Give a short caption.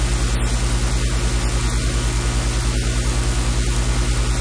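Steady static hiss over a low electrical hum.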